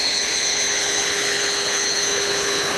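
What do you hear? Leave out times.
BAE Hawk T1 jet trainer's Adour turbofan running at taxi power as it rolls past close by: a steady high-pitched whine over a loud jet rush.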